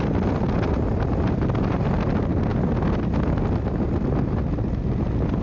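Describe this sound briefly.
Loud, steady wind rush buffeting the camera microphone on a motorcycle riding at about 60 km/h, with the bike's running noise underneath.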